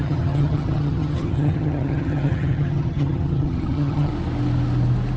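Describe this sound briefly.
Twin outboard motors running steadily under the boat, with a constant low engine drone and the rush of water from the wake.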